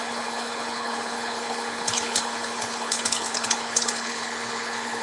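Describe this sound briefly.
Electric hot-air popcorn popper running: a steady fan-and-motor hum with an even whoosh of hot air.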